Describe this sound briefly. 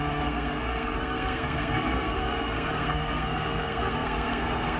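Spec Racer Ford's four-cylinder engine running hard in an open cockpit, with wind noise.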